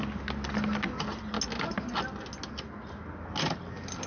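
A bunch of car keys on a ring jangling and clicking as they are handled at the ignition, with a sharp clink about a second in and a louder clatter near the end. A low steady hum lies under it for the first second and a half.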